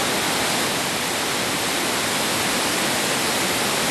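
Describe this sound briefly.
Steady rush of a waterfall pouring over a dam spillway and down rocky rapids, an even hiss-like wash of water with no change in pitch.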